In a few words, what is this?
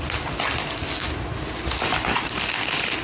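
bubble wrap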